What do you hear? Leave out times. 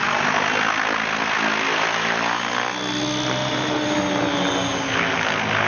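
Align T-REX 800 radio-controlled helicopter flying, its spinning rotors making a steady whirr whose pitch rises and falls several times as it passes back and forth.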